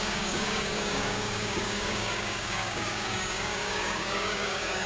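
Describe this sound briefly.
DJI Mavic Pro quadcopter's propellers whining steadily as it hovers low and lands itself on gravel, an automatic landing triggered by a low battery.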